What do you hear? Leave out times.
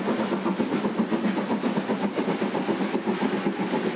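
Steam train running away, its coach wheels clattering in a fast rhythm over the rail joints.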